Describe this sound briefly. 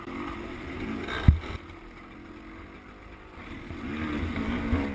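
Off-road dirt bike engine revving up and down repeatedly while riding a rough trail. Sharp knocks come from the bike-mounted camera jolting over bumps.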